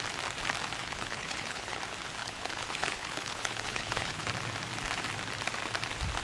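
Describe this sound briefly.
Light rain falling on lake water, a steady, even hiss of drops.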